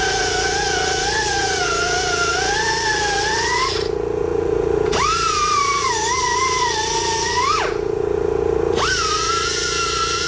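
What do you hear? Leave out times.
Handheld grinder cutting into a steel seat bracket, its high whine wavering and dipping in pitch as the wheel bites the metal.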